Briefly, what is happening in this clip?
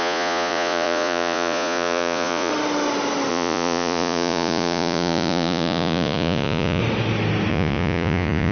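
Steady road and wind noise inside a moving car's cabin. A few faint tones slide slowly lower in pitch as the whole sound drifts gradually deeper over the stretch.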